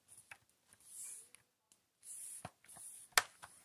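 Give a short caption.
Hard-plastic bottom case of an HP Pavilion 15 Power laptop being pressed back on by hand, its clips snapping into place: a string of sharp clicks.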